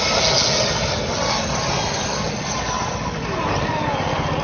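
HT-1500 1500-watt 125 mm angle grinder running steadily with its head submerged in a bucket of water, the motor's hum mixed with the churn of water around the spinning spindle. This is a waterproofing test: the grinder keeps running under water.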